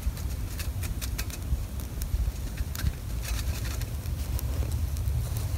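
Twig fire crackling in a small Firebox folding stove, with many irregular sharp pops and ticks. A low rumble sits underneath.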